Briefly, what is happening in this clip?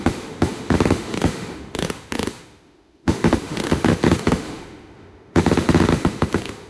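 Three Dead Heat firework cakes firing together: rapid sharp bangs of shells launching and breaking.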